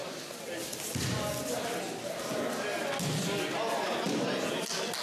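Heavy thuds of bodies hitting the training mats as partners are thrown or taken down: one about a second in, then two more in the second half, over the chatter of a large hall.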